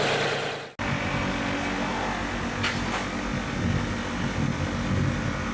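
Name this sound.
tractor engine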